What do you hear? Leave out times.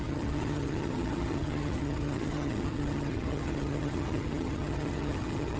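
Inside the cabin of a vehicle driving along a highway: steady engine drone and road noise, with a constant low hum.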